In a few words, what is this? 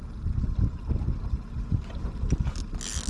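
fishing reel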